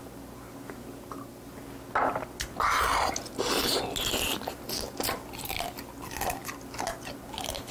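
Mouth sounds of eating raw swimming crab (kkotge). About one and a half seconds in there is a sharp crack, then crunching, sucking and slurping at the shell and meat, with many quick clicks.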